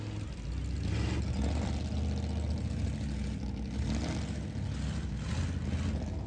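Big engine of a mega mud truck running steadily, with a deep drone that gets louder about half a second in.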